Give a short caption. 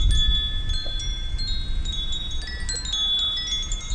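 Metal wind chimes ringing. They are struck at irregular moments, so several clear tones overlap and ring on, over a low rumble.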